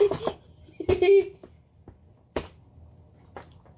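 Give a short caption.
A small plastic tool tapping and scraping at a hard-packed toy crate to break it open.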